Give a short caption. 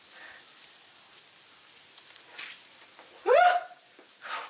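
A boulderer's grunts and sharp breaths as he pulls through hard moves on an overhanging boulder problem.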